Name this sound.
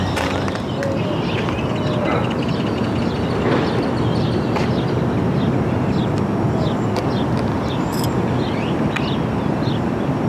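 outdoor ambience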